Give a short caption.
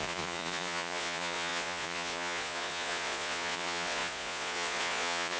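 Steady heavy rain pouring onto rainforest foliage.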